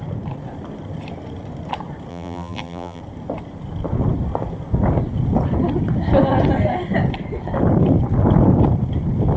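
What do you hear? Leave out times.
Street ambience recorded on the move.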